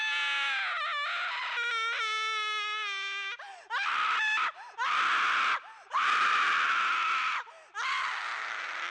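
A high-pitched voice screaming in long held cries that slide in pitch, with short breaks between cries in the second half.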